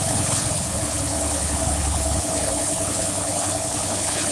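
Pressure washer running with a steady hum, its water jet hissing onto a foam-covered engine bay. A low rumble under it drops away about halfway through.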